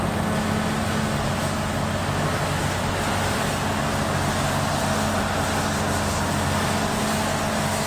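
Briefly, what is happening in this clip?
Claas Lexion 8900 combine harvester running under load while harvesting grain: a steady drone of engine and threshing machinery with several steady engine tones.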